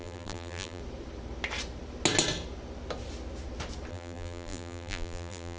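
A metal utensil clinking and knocking against the sides of a cooking pot of mashed potatoes: a handful of separate clinks, with the loudest little cluster about two seconds in.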